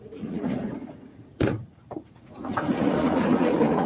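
Chalk writing on a blackboard. A short scratchy stroke comes first, then a sharp tap of the chalk about one and a half seconds in, then a longer run of scratchy strokes near the end.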